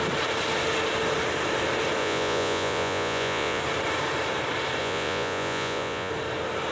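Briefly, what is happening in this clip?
Claas combine harvester running steadily as it harvests grain: a continuous engine-and-machinery drone with a steady whine.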